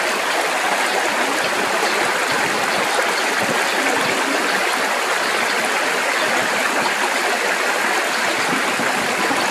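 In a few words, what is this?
running water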